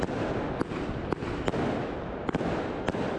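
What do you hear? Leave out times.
Fireworks going off densely.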